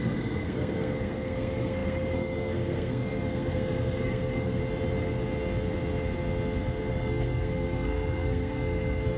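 Boeing 717's rear-mounted Rolls-Royce BR715 turbofans at full takeoff thrust during the takeoff roll, heard from inside the cabin: a steady engine whine over a heavy low rumble.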